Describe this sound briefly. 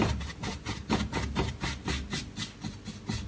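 Bristle brush dabbing paint onto a stretched canvas.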